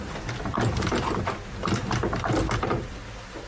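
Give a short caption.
Water-mill gearing turning.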